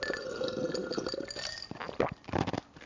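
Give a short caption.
Close-up mouth sounds of a person gulping a drink from a glass in several long swallowing stretches. Between the gulps come many small mouth clicks and the clink of the glass.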